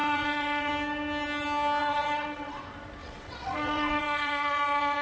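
Electric locomotive's horn sounding two long blasts, each about two seconds, with a short gap between.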